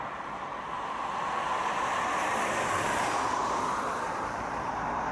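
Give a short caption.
Boeing 757 jet engines running as the airliner rolls slowly along the taxiway, a steady rushing hiss that swells and eases several times.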